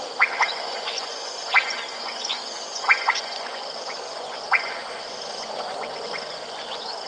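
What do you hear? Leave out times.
Frogs calling.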